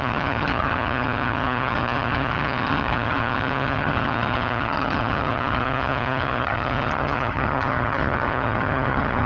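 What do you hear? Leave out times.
Heavy diesel engine running steadily with a low, even hum.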